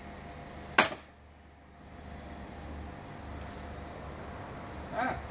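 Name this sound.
sword strike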